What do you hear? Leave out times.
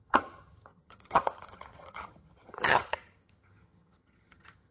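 Hands handling small rifle parts and packaging on a bench mat.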